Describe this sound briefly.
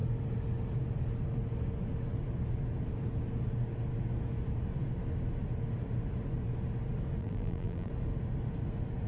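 Steady engine drone and road noise heard from inside a vehicle's cab while it drives along a highway, with a constant low hum and a fainter steady tone above it.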